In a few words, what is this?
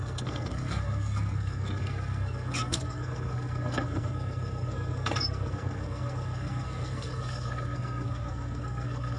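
car interior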